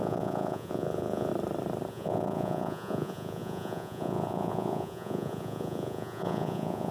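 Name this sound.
cat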